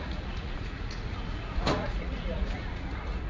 臺北孔子廟, Datong Dist., Taipei City - Walking in the temple
Walking in the temple, Traffic sound, sound of birds